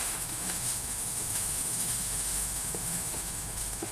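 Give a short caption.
Corned beef sizzling as it fries in a non-stick pan, stirred with a spatula that scrapes and taps the pan now and then; the meat is being fried dry until crisp.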